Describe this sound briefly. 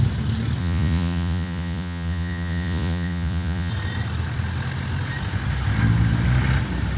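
Motorcycle engine of a tricycle running as it creeps through slow traffic, mixed with the steady noise of the surrounding vehicles.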